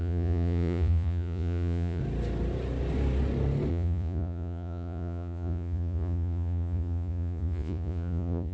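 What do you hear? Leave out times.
Mototaxi's small engine running as it drives along, heard from on board, with a heavy low rumble and the engine note rising and falling as it speeds up and slows.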